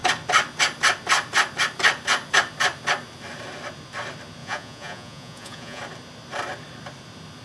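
Muzzle brake being twisted by hand onto the threaded muzzle of an AR15 barrel, metal threads scraping in quick regular strokes about four a second. The strokes stop about three seconds in, leaving a few faint single scrapes.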